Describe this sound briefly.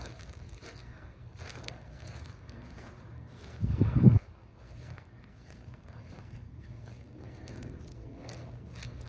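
Footsteps through an overgrown yard, with scattered soft crackles and rustles underfoot.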